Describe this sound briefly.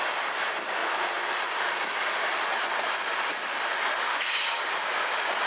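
Freight train of covered hopper cars rolling past, with the steady rolling noise of steel wheels on rail.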